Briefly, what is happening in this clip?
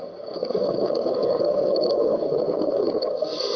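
Scuba diver breathing through a regulator.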